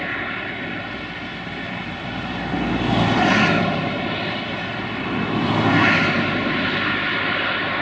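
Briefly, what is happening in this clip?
Passenger train hauled by a GM class 64 diesel locomotive pulling away. Its steady engine drone and wheel noise fade as it recedes.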